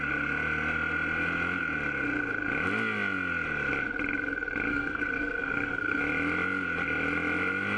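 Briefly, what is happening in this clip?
Off-road vehicle engine running on a dirt trail ride, its pitch rising and falling again and again with the throttle, under a steady high-pitched whine.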